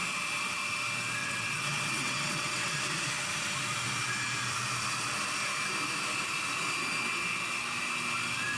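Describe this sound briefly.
CNC router's high-speed spindle running with a steady high whine while its narrow tapered bit carves a wood relief, over a constant hiss of cutting. Short rising-and-falling tones come in now and then.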